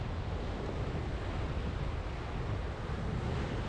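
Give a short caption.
Sea waves breaking and washing against rocks, with wind buffeting the microphone as a steady low rumble.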